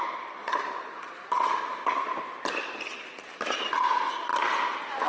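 Pickleball rally: sharp pops of paddles striking the hollow plastic ball, and of the ball bouncing on the court, about one every half second to a second. Each pop echoes briefly in a large indoor hall.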